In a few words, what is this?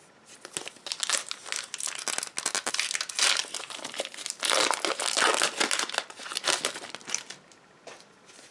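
booster pack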